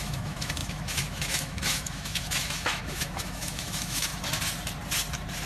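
Dry corn stalks and leaves crackling and rustling as someone walks through them on stubble. The sound is a run of irregular sharp snaps, with one louder snap about two and a half seconds in, over a low steady hum.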